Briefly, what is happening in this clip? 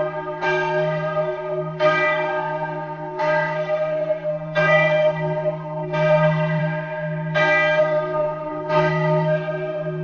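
Bell 2 of the parish church of Sts. Anthony Abbot and Christina in St. Christina in Gröden, a large bronze swinging bell, ringing alone.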